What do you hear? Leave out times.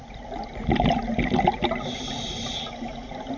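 Scuba diver breathing through a regulator underwater.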